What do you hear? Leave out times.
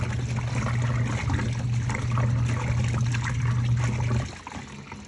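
Portable twin-tub washing machine running its wash: a steady motor hum with water churning in the tub.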